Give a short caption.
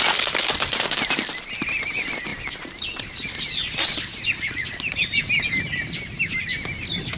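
Small birds chirping continually, many quick repeated chirps, over a low rumble.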